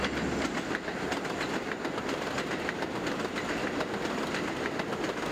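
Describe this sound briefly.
A New York City 7 subway train running on the elevated steel structure at the station, its wheels clattering steadily over the rail joints.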